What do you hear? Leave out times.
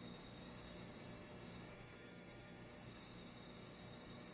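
Square Chladni plate driven at its centre by a vibration generator, giving out a high-pitched whistling tone as the sand forms standing-wave patterns.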